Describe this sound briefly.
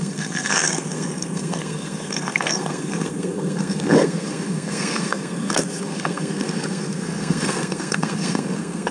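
Footsteps crunching and rustling through dry fallen leaves.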